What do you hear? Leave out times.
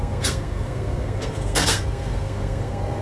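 Z50000 (Bombardier Francilien) electric multiple unit heard from inside the cab running at speed: a steady low rumble with scattered sharp clicks and knocks.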